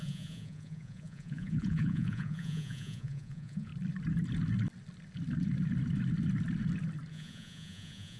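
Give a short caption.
Scuba diver breathing through a regulator, heard underwater.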